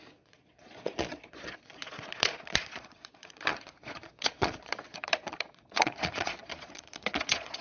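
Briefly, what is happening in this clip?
A clear plastic bag crinkling and rustling in irregular crackly bursts, with sharp clicks, as a toy is worked out of it by hand.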